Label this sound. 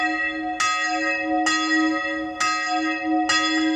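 church bell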